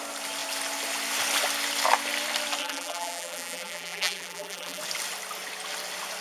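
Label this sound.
car horn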